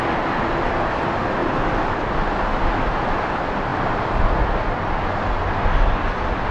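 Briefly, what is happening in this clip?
Steady road and traffic noise heard from a moving bicycle.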